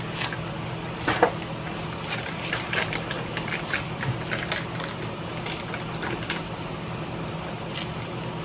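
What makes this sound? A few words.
scissors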